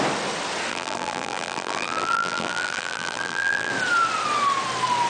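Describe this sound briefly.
Heavy monsoon rain pouring down in gusting wind, with a siren wailing over it.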